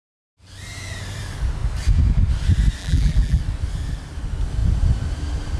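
Low, gusty rumble of wind noise on the microphone, starting about half a second in, with faint high tones above it.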